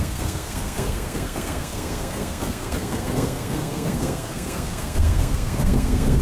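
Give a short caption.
Steady rain with thunder rumbling low underneath.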